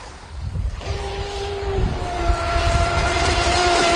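AquaCraft Revolt 30 fast-electric RC boat's brushless motor whining at full speed. The steady high whine begins about a second in and drops a little in pitch about two seconds in.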